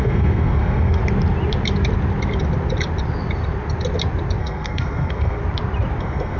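Irregular sharp, high clicks and ticks from black squirrels cracking seed shells as they feed, over a steady low rumble.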